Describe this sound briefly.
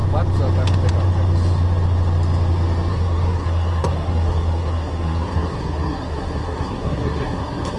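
Cockpit noise of a Hawker 800SP business jet taking off and climbing: its turbofan engines and airflow make a loud, steady drone.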